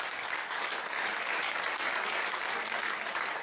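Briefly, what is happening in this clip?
Audience applauding.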